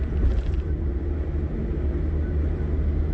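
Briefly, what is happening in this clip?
Car engine and road noise heard from inside the cab while driving at a steady cruise: a constant low rumble with no rise or fall in speed.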